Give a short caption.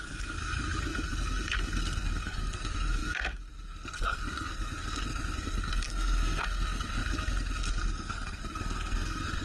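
Single-cylinder four-stroke Honda trail bike engine running while the bike is ridden over a rough dirt trail, with sharp knocks and rattles from the bike over bumps.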